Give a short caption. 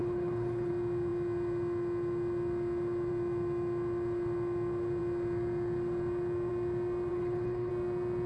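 The electric motor and three-blade 9x6 propeller of a SkyWalker FPV plane (Turnigy Aerodrive SK3 35/36 1400kv brushless) running at steady throttle in flight. It makes a constant, unchanging whine over a rush of air, picked up by the camera mounted on the plane.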